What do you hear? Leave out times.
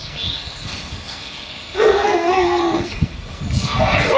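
Pit bull dog vocalizing.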